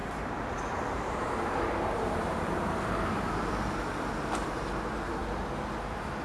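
Steady rumble of city road traffic, swelling a little in the middle, with a single sharp click a little before the end.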